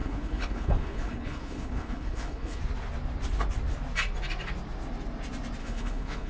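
Snooker play: after a brief dropout, one sharp knock about a second in, then light scraping and scattered small clicks over a steady low hum.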